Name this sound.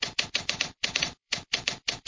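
typewriter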